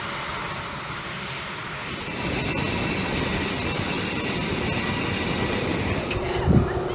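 Jet aircraft engine running on the ground: a steady noise with a thin high whine, which gets louder about two seconds in. A steady lower tone joins near the end.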